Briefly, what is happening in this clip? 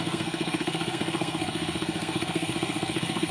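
Engine-driven vertical sawmill running steadily while a dry bay-leaf (salam) log is fed through the blade and sawn lengthwise.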